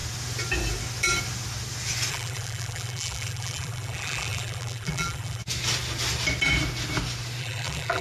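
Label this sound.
cutlery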